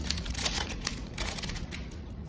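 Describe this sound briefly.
Foil wrapper of a Magic: The Gathering draft booster pack being torn open and crinkled by hand.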